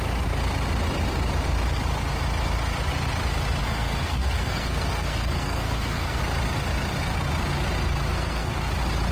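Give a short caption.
Jeep Wrangler's diesel engine idling steadily, a low, even rumble.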